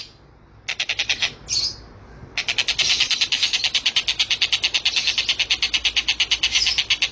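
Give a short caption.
Javan kingfisher (tengkek buto) calling a long, very fast, even rattling trill.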